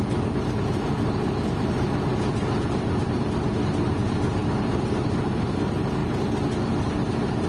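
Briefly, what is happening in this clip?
An old Ikarus bus's diesel engine running, heard from inside the passenger cabin as a steady low drone.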